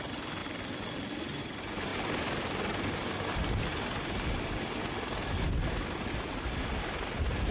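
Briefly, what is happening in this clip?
Sikorsky CH-53K King Stallion heavy-lift helicopter running on the ground, its three turboshaft engines and turning rotor heard as a steady rushing noise with a thin high turbine whine.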